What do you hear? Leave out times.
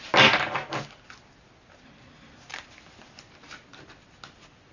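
Oracle cards being shuffled by hand.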